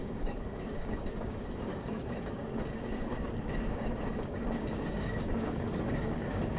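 Case 150-HP steam road locomotive, a large steam traction engine, driving past with its engine and running gear making a steady mechanical noise.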